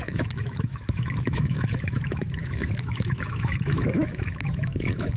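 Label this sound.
underwater water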